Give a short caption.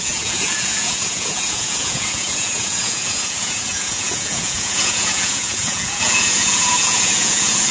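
Sawmill band saw running and ripping a log lengthwise into boards.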